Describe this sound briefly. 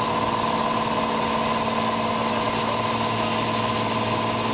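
Piper Cherokee's engine and propeller droning steadily, heard inside the cockpit in flight.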